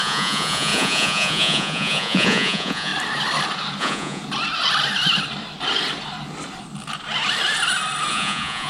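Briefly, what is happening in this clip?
Traxxas Slash 4x4 RC truck's electric motor and geartrain whining.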